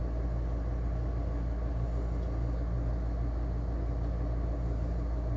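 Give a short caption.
Steady low electrical hum with a faint background hiss. A few faint light taps come through as the small plastic scale and the knife are handled.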